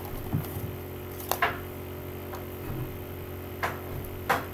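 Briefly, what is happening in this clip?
Light, scattered clicks and taps of a CD box set's cardboard packaging and plastic disc cases being handled, about ten in all and spaced irregularly, over a faint steady low hum.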